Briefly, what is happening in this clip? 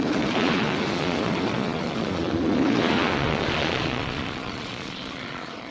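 Small helicopter flying low, its piston engine and rotor running with a steady drone.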